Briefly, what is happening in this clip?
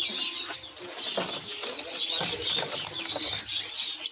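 Many caged birds calling at once: a dense chorus of short, high chirps and twitters, mixed with brief fluttering of wings.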